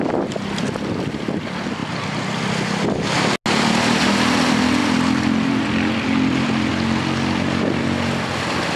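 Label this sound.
barge engine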